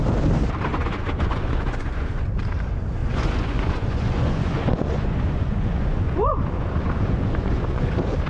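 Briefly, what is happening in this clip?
Wind buffeting the microphone of a mountain bike speeding down a trail, with the bike rattling and knocking over rough ground.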